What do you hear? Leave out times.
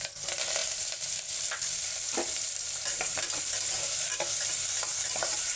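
Chopped onions and curry leaves frying in hot oil in a pressure cooker.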